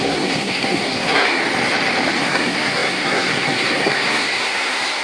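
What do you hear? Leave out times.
Steady rushing of wind buffeting the microphone while moving downhill on a snowy ski slope, mixed with the hiss of snow sliding under board and skis.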